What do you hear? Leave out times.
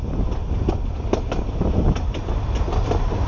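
Narrow-gauge train heard from inside a carriage: steady wheel rumble with rapid clicking and rattling over the track.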